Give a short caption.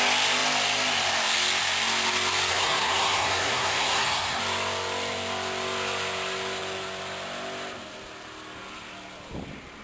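Street drag car's engine running at the starting line.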